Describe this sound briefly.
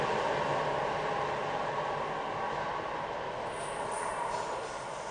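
Electric passenger trains running through an underground station's tunnel.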